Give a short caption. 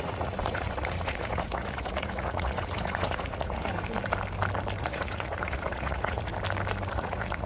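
A pot of mung bean stew (ginisang mongo) boiling.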